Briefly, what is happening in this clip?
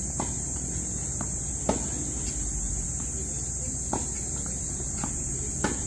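Tennis rally on a hard court: sharp racket strikes and ball bounces.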